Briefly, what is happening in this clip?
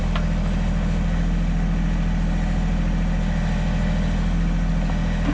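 Mahindra 1626 compact tractor's three-cylinder diesel engine running at a steady speed.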